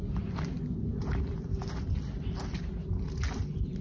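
Footsteps of a person walking, a series of short scuffing steps across a concrete driveway and onto dry, leaf-strewn grass.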